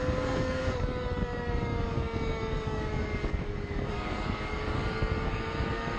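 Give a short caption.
Yamaha R6's inline-four engine running at high revs at freeway cruising speed, its pitch holding steady with slow rises and falls and a few brief dips, over steady wind and road noise.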